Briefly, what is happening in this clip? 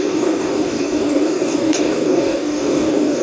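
Steady low hum of a TIG welding setup waiting to strike an arc.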